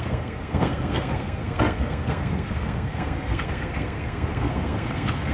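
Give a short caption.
Steam-hauled train of passenger coaches rolling past: a steady low rumble.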